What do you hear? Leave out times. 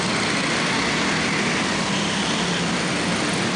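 Several quarter midget race cars with small single-cylinder Honda engines running together as they lap the track. It is a loud, steady drone with slight rises and falls in pitch.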